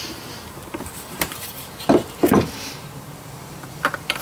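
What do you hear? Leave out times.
Scattered light clicks and knocks of the CV carburettors of a 2006 Hyosung GT650S and their parts being handled and fitted back together during reassembly.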